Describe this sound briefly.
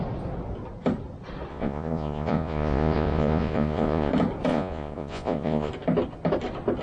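A hand screwdriver driving machine screws into brass threaded inserts in a wooden floorboard, giving quick, irregular clicks and light knocks.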